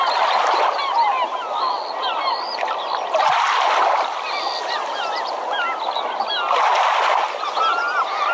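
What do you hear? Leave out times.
A large flock of birds calling continuously, many short calls overlapping.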